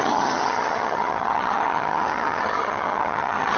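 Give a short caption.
A person blowing a long, steady breath into a portable breath-alcohol tester, heard as an even rushing hiss.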